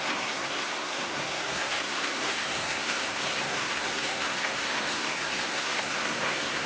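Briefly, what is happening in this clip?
Water jetting from a nozzle on a bamboo pipe onto a small homemade water-turbine wheel, spraying and splashing onto the ground.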